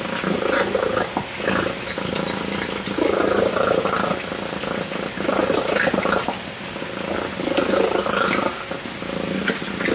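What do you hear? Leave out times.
Tabby cat eating shredded wet chicken-and-duck cat food from a stainless steel bowl.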